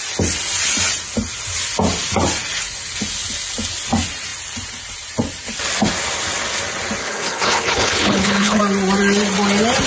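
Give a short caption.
Garlic, onion and sliced beef sizzling in sesame oil in a frying pan, with a wooden spatula knocking and scraping on the pan as it stirs.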